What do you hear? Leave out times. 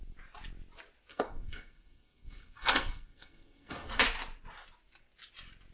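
Thin pages of a thick Bible being flipped over by hand, one after another: a series of quick papery swishes and rustles at uneven intervals.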